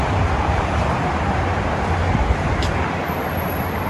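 Steady outdoor road-traffic noise with an uneven low rumble that eases about three seconds in.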